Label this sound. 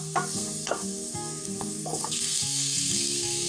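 frying pan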